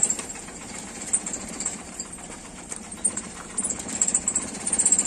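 A pot of fish soup boiling hard over a wood fire: a steady bubbling rumble with fine crackling, which cuts off suddenly near the end.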